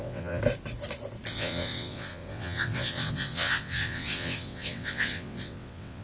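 Paper being folded and creased by hand: a quick, uneven run of faint rustles and crinkles as the fingers press and smooth the fold.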